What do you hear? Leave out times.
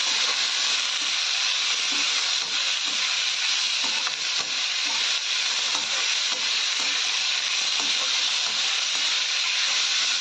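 Shredded cabbage, onion and capsicum sizzling steadily as they stir-fry in a metal kadhai. Many small scrapes and taps come from a perforated steel spoon turning the vegetables against the pan.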